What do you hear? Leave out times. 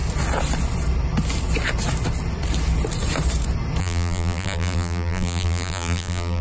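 Cardboard LP jackets being flipped through in a stack of vinyl records: irregular soft taps and clicks as the sleeves knock and slide against each other, with a steady low hum underneath.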